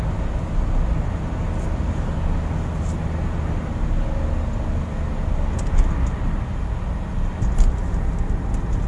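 Car driving at road speed, heard from inside the cabin: a steady low rumble of tyre and engine noise.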